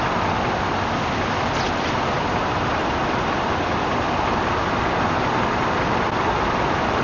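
Airbus A330-300 airliner's jet engines at takeoff power during the takeoff roll, heard from a distance as a steady, even jet noise.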